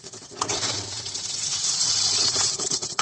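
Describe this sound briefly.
Plastic spoon stirring and scraping dry vermicelli around a metal kadai, faint and irregular, with the strands rustling and clicking as they are turned while they toast in a little ghee.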